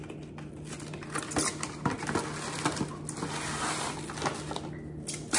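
Plastic cling wrap being pulled off its roll in a cardboard box, crackling and rustling, with a louder burst near the end as the sheet is torn off.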